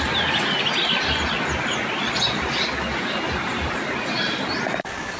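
Wild birds chirping and calling in short scattered notes over a steady outdoor background hiss; the background drops suddenly to a quieter level about five seconds in.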